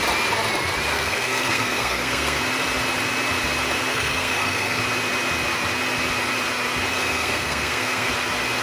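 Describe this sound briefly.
Countertop blender with a glass jar running steadily, blending frozen blackberries and milk.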